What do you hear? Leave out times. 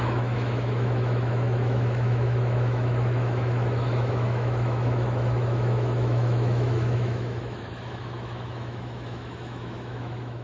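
HydroMassage bed's pump switching on suddenly and running with a steady low hum, its water jets rushing under the bed's cover.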